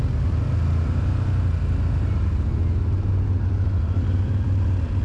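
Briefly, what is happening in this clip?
Can-Am 1000 ATV's V-twin engine running as it is ridden.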